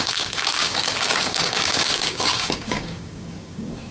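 Clear plastic bag crinkling as hands pull cardboard-backed cards in rigid top loaders out of it. The crinkling runs for about three seconds, then dies away.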